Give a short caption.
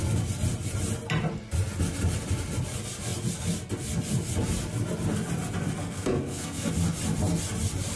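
Steady rubbing and scrubbing on the Weber Traveler grill during cleaning, in long back-and-forth passes.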